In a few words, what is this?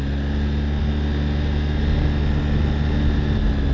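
ATV engine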